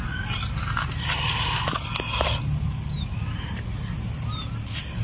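A person biting and chewing through the rind of a small whole watermelon: irregular crunching bites, most of them from about one to two and a half seconds in.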